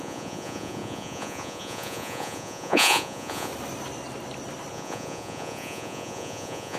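A person sneezes once, a single short, sharp burst about two and a half seconds in, over a faint steady hiss.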